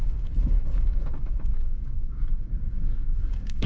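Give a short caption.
Low rumble of a vehicle's engine and tyres inside the cab while it creeps along a paved road.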